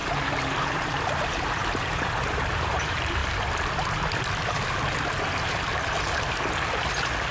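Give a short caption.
Shallow creek water running steadily over rock ledges.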